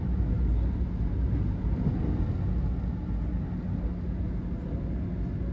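Subway train running, heard from inside the car: a loud, steady rumble with a low hum. It starts and stops abruptly.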